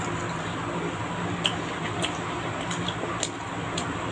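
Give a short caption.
Mouth sounds of children eating chicken and rice by hand: scattered soft clicks and smacks of chewing over a steady background hum.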